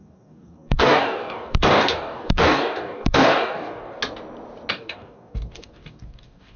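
Four unsuppressed shots from a .45 ACP 1911 pistol firing naturally subsonic 230-grain full-metal-jacket rounds, just under a second apart, each followed by an echo that dies away. The meter peaks at about 116 decibels. A few faint clicks follow the last shot.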